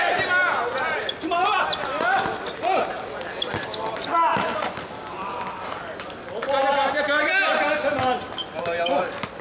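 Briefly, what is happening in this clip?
Players shouting and calling to each other, with scattered sharp knocks of a football being kicked and bouncing on a hard court surface.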